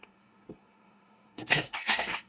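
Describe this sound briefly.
Sharpie marker scratching on a paper sheet.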